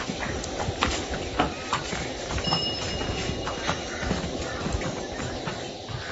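A pony's hooves clip-clopping on stone paving at a walk: faint, irregular hoof knocks.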